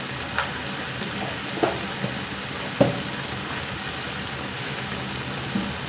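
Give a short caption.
Chilli sauce with squid and chicken sizzling steadily in a wok.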